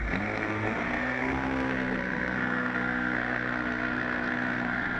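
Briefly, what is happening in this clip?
Junior dragster's single-cylinder engine running steadily at the starting line.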